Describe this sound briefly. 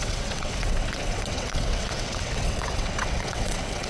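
Whitebait fritter sizzling in hot oil in a frying pan, with frequent sharp pops and crackles over a low steady rumble.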